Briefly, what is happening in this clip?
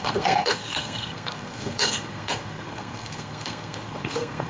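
Metal spoon clinking and scraping against a glass bowl and a metal cake ring as salad is spooned into the ring and spread: a dozen or so scattered light clicks with soft scraping between them.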